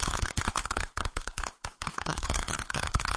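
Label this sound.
firecracker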